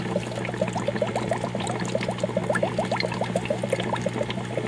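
Aquarium water bubbling and trickling: a steady stream of quick little rising blips, over a steady low hum.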